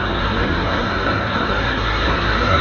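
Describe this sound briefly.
Go-kart engine running, heard from an onboard camera, under a steady hiss.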